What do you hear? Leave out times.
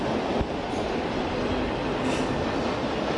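Freight train cars rolling past close by: a steady rumble of steel wheels on rail with the clickety-clack of wheels over rail joints.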